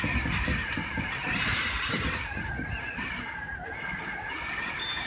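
Electric commuter train running, heard from inside the driver's cab: a steady rumble of wheels on rail with uneven thumps that fade, over a wavering high whine. About five seconds in there is one short, sharp high-pitched tone.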